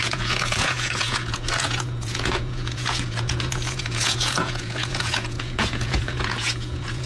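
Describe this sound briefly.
Foil trading-card booster pack wrappers being torn open and crinkled, in irregular crackling bursts over a steady low hum.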